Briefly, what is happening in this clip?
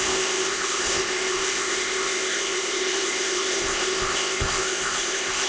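Mini shop vac running steadily, its nozzle sucking dust out of a ceiling bathroom exhaust fan housing: a constant motor hum over rushing air.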